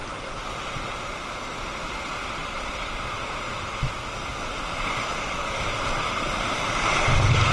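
Whitewater rapids rushing around a kayak, heard close up from the paddler's position. The sound grows louder near the end, with low thuds as the boat drops through the waves and water splashes over the camera.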